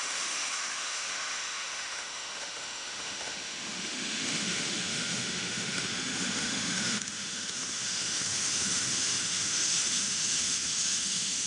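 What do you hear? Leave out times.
N-gauge model trains running on TOMIX canted track, the yellow Microace Kintetsu 23000 series Ise-Shima Liner among them: a steady hissing rumble of small wheels on the rails and the motor car's drive, swelling and easing as the train comes round near the camera.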